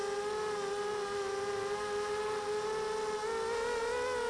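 QAV250 mini quadcopter's brushless motors and propellers whining steadily through its onboard camera: a cluster of close, slightly beating tones that waver with throttle and rise a little about three and a half seconds in.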